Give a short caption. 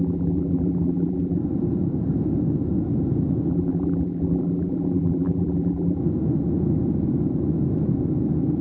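Steady low drone inside the passenger cabin of a Boeing 737-700 in flight: the CFM56-7B turbofan engines and the rush of air over the fuselage, even and unchanging.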